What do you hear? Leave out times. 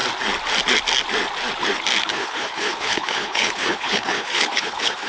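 Knives shaving and carving dry sticks in quick repeated scraping strokes, over the steady rush of a shallow rocky stream.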